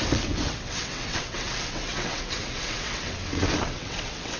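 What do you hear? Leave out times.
Camping gear being handled: stuff sacks and clothing rustling, with irregular sharp clicks and thumps, over a steady background hiss.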